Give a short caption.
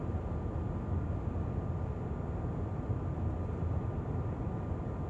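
Steady low rumble of room tone in a large hall, with a faint steady hum and no distinct events.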